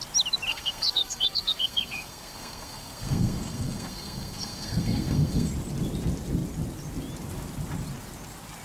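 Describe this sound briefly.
Steady rain with two long rolls of thunder.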